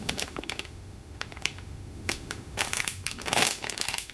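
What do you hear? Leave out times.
Clear plastic packaging bag crinkling in irregular crackles as hands handle a squishy toy sealed inside it.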